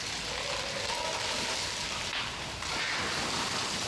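Truck fire burning intensely, a dense crackling hiss with one sharp pop a little past halfway and a louder surge of noise about three seconds in.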